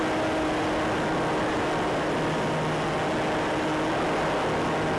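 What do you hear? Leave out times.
Model airplane's O.S. .40 glow engine running in flight, heard close up through a small camera mounted on the airframe, a steady buzz over rushing noise.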